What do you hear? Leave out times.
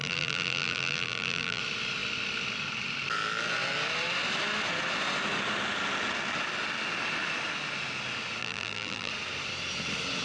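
Motorcycle engines running on a track at speed, the revs rising and falling repeatedly through corners and gear changes.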